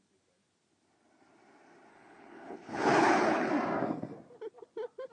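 A hand-held sparkler bomb fizzing with a hiss that grows louder, then flaring up about two and a half seconds in with a loud rushing burn that lasts about a second and a half before dying away.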